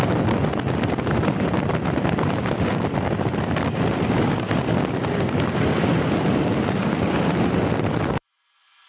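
Loud wind buffeting the microphone, a dense, even rumble without any tone, which cuts off abruptly near the end.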